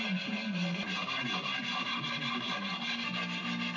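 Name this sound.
wheel rim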